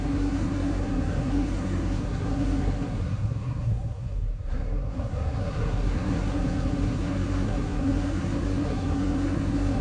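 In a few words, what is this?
truck engine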